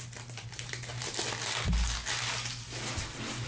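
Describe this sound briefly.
Trading cards handled and sorted onto stacks on a table: a run of paper-and-plastic crinkling and rustling with light clicks as cards are slid and dropped, and a couple of soft thumps.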